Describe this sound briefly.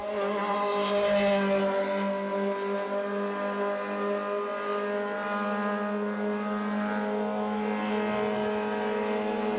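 A formula-style single-seater racing car's engine at full racing revs.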